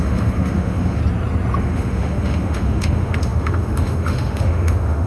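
Small, scattered clicks and rustles of hands handling plastic engine-bay parts around a Jeep's air intake hose, over a steady low hum.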